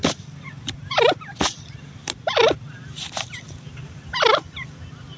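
Grey francolin giving short, wavering calls that fall in pitch, about five of them, with a few sharp clicks in between, the loudest click about one and a half seconds in.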